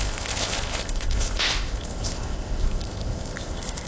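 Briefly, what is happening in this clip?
Water pouring from an enamel kettle onto a whole sturgeon on a wooden board, splashing and trickling over the fish's skin, with a few louder surges of the stream.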